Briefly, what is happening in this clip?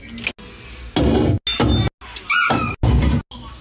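A quick run of abrupt clunks and knocks as plastic drink bottles are set down on refrigerator shelves, each sound cut short.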